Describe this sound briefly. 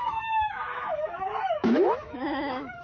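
Siberian huskies play-fighting and vocalizing in wavering, pitched cries.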